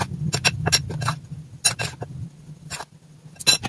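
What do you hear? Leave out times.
Metal spoon clicking and scraping against a glass bowl as dry gram flour and spices are stirred together: a run of light, irregular clicks.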